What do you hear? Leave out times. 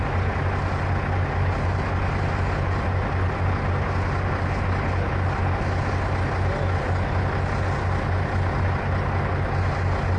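Heavy diesel engine running steadily under load, a low, even rumble.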